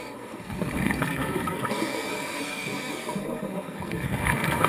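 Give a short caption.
Scuba diver breathing through a regulator underwater.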